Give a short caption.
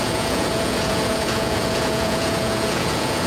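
Steady hum and hiss of foundry machinery, with a few faint steady tones.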